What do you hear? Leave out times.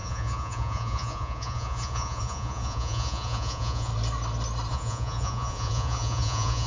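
Heavy diesel earthmoving machinery running steadily with a low engine hum, gradually getting a little louder.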